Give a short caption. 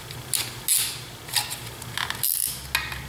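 Plastic housing of a battery soldering iron being handled and unscrewed with a screwdriver: irregular clicks and knocks of plastic and metal.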